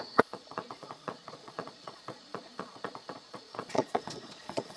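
A knife chopping on a cutting board in quick, irregular strokes that grow busier near the end. A cricket's steady trill stops about half a second in.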